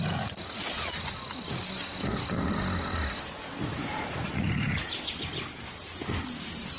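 Mountain gorillas giving low, rough grunts, two of them a couple of seconds apart, over rustling vegetation. A steady high insect whine fades out partway through and returns near the end.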